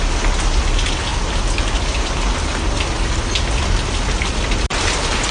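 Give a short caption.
Steady rain falling on a surface, a dense patter of drops.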